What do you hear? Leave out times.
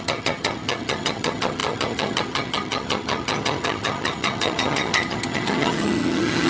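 Hydraulic breaker hammer on a Caterpillar 345B excavator pounding rock and concrete in a fast, even stream of blows.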